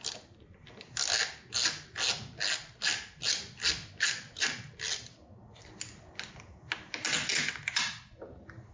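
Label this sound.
screwdriver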